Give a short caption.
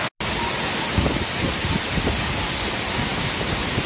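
River rapids rushing steadily over rocks.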